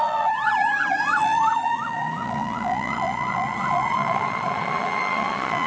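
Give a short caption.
Fire apparatus sirens in a run of clips.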